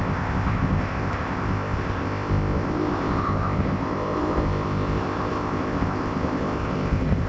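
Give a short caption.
Airbus A320 airliner's twin jet engines on approach and landing.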